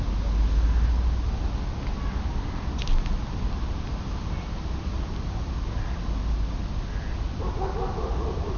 Mariborski otok, river Drava, tiny sand bay under old trees - green waters, autumn voices, spoken words
Kamnica, Slovenia